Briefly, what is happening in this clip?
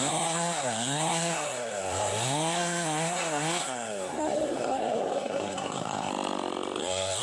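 Small two-stroke chainsaw cutting up a felled tree's branches.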